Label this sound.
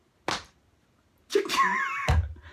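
hand slap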